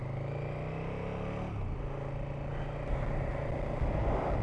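KTM adventure motorcycle engine pulling away under acceleration, its pitch rising and then dropping with an upshift a little under two seconds in. Road and wind noise build as speed picks up.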